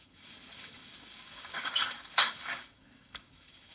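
Plastic cups and a plastic bowl handled on a table: a rustling scrape builds for about two seconds, then comes a sharp clack and a couple of lighter knocks.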